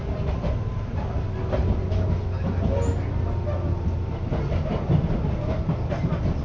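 Tobu Nikko Line electric train running, heard from inside the passenger car: a steady low rumble, with the wheels clacking over rail joints now and then.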